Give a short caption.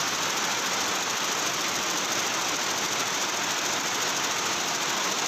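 Multi-head computerised embroidery machine running, its many needle heads stitching together in a steady mechanical drone.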